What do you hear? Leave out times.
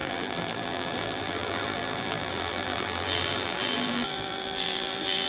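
Steady machine hum of a metal workshop, with several held tones, while a steel band saw blade is worked onto the wheels of a metal-cutting band saw.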